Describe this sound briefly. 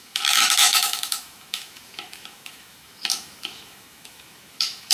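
Hands handling a blind-box figurine and its hard plastic packaging: a string of irregular sharp clicks and taps.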